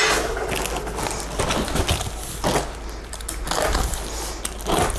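Packing material crinkling and rustling as dinnerware is pulled out of its box, with a few sharp knocks from the plates being handled, the loudest shortly after the start, about four seconds in and near the end.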